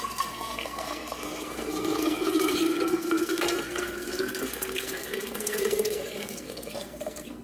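Coconut water poured slowly from a large glass bowl into a big glass mason jar, a steady splashing pour whose tone slowly rises in pitch as the jar fills. A single sharp knock comes about halfway through.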